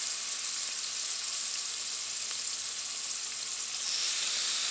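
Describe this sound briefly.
Marinated beef chunks sizzling in hot oil in a frying pan as more pieces are laid in with tongs.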